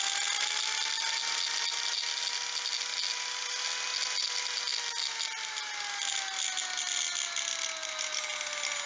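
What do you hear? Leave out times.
Angle grinder, converted to a circular saw and fitted with a speed controller, running with no load.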